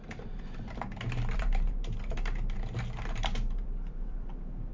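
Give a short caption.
Typing on a computer keyboard.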